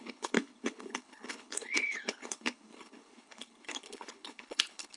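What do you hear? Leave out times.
Close-up chewing of french fries in a creamy sauce.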